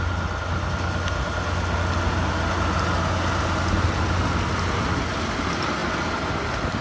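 Diesel engine of a Volvo VHD tri-axle dump truck running as the truck drives slowly past, a steady low hum with a higher whine above it. It grows loudest around the middle as the truck comes closest, then eases off near the end.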